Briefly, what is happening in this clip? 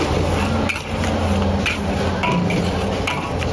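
Two metal ladles scraping and clinking irregularly against a steel wok as a big batch of eggs is scrambled, over steady sizzling.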